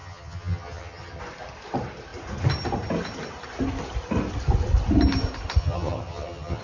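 Water draining out of a lock chamber through partly opened wooden lock gates: a steady rush of water, with irregular low thumps and knocks in the middle.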